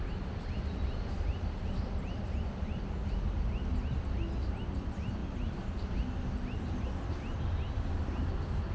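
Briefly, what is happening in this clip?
A steady low rumble.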